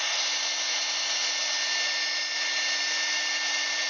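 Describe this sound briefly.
A1325C CNC router spindle running at high speed while its small end mill cuts and engraves acrylic sheet: a steady whine with the hiss of the cutting.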